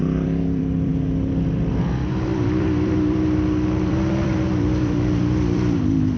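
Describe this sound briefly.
Side-by-side UTV engine running and being revved.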